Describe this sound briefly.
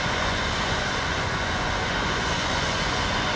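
Heavy harvest machinery running steadily under load: a forage harvester chopping maize, with tractor engines working alongside.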